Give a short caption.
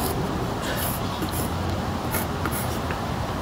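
Pencil scratching on a wooden board in a series of short, faint strokes as crosses are drawn in the marked boxes, marking the parts of the bed rail to be chiselled out.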